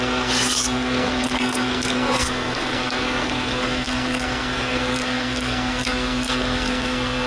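Wet chewing and mouth noises of a person eating a mouthful of spaghetti, with a few sharp smacks, over a steady low hum.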